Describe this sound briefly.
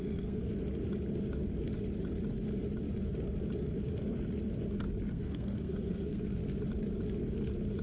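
Steady wind rumble on the microphone mixed with tyre noise from a camera moving along a gravel trail at about 12–14 mph, played back at double speed.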